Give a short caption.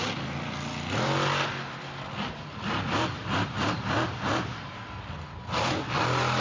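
Monster truck engine revving hard.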